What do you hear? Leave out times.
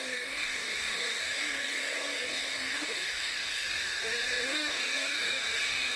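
Muffled sound picked up through an underwater camera housing: a steady hiss with a low, wavering hum that steps up and down in pitch.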